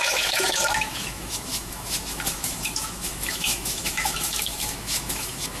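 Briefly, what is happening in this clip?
Dark soy sauce poured from a bottle into a pressure-cooker pot of broth.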